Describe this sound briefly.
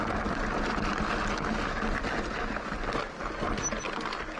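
Mountain bike riding a rough, rocky trail.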